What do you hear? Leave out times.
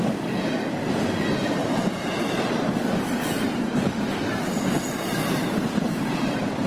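Double-stack container freight cars of a Florida East Coast Railway train rolling past, wheels clattering steadily over the rail.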